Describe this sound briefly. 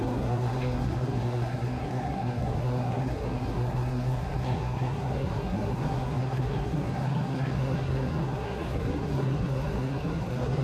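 Kawasaki C751B electric train running on the track, heard from inside the car.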